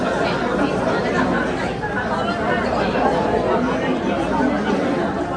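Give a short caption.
Many people talking at once: a steady chatter of overlapping voices with no single speaker standing out.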